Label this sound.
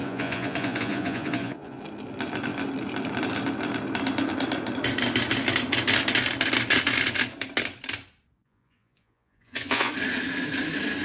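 marble run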